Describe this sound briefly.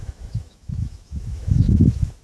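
Wind buffeting a phone microphone.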